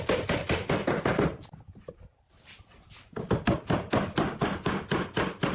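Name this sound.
knocking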